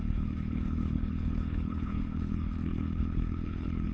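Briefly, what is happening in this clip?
Buell motorcycle engine running steadily under way, heard from the rider's seat.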